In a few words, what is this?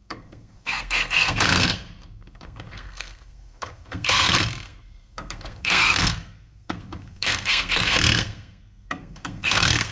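impact wrench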